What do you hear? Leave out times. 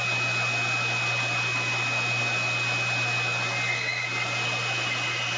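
Bandsaw running and cutting through a quilted maple neck blank: a steady motor hum with a thin high whine over the rasp of the blade. It comes in suddenly and holds steady.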